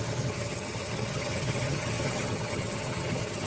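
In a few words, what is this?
wood lathe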